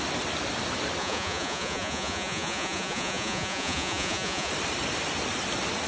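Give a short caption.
River rapids: whitewater rushing steadily over and between boulders, loud and close.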